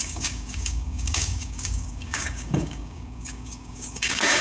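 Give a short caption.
Plain pressed-powder blocks crunching as they are crushed by hand, in a dozen or so irregular crunches.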